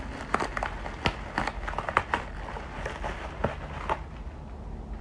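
Bubble wrap being handled around a wrapped glass pipe: a rapid, irregular run of small crinkles and sharp little clicks for about four seconds, then it dies down.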